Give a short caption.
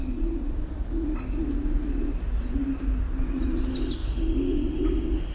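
Wild birds calling: short high chirps and whistled notes over a low, repeated hooting.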